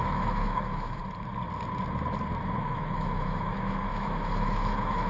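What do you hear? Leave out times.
Jeep Wrangler driving.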